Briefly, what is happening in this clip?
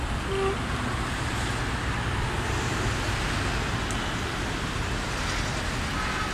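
Steady street traffic: cars and buses passing on the road below.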